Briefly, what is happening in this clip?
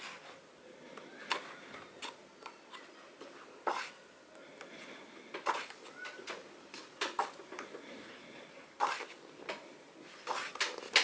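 Pages of a glossy printed art catalogue being turned by hand, one after another: irregular paper rustles with sharper flicks and slaps as pages flip over and settle.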